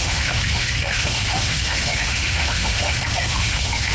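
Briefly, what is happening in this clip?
Steady rushing background noise with a low rumble underneath, even throughout.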